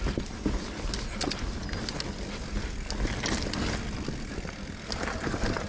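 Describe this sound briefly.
Sonder Evol GX mountain bike riding down a dirt trail: a steady rolling rumble of tyres on the ground with frequent sharp clicks and rattles as the bike hits roots and bumps.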